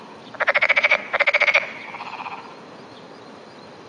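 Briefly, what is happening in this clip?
Japanese wrinkled frog (tsuchigaeru) calling.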